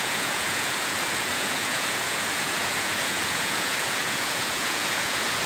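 Water rushing steadily down a rock-slab waterfall, shallow cascades churning over the stone in a continuous loud wash.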